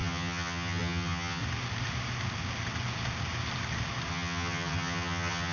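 HO scale model freight train of trailers on flatcars rolling past, its wheels on the track making a steady rushing noise.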